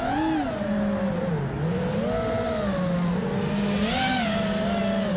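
6S FPV freestyle quadcopter with Emax Eco II 2306 1700kv motors in flight, its motors and propellers whining at a pitch that rises and falls with the throttle, with a short rise in pitch about four seconds in.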